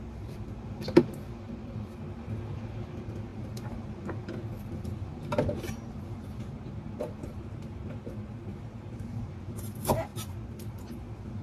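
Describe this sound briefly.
A few scattered knocks on a wooden chopping board while a white bitter gourd is seeded and handled.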